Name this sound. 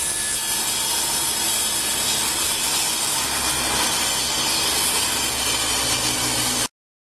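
power saw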